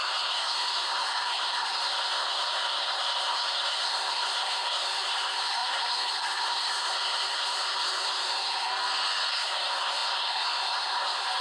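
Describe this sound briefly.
Small single-seat ultralight helicopter hovering low, its engine and rotor giving a loud, steady buzzing drone.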